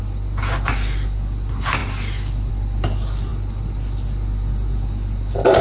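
A kitchen knife slicing through tomatoes onto a wooden cutting board, a few soft cuts about a second apart. Near the end comes a louder short clatter as tomato pieces drop into a plastic food processor bowl.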